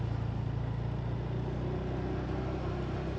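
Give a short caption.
Motorcycle engine running at a steady pitch while being ridden, over a steady rushing noise.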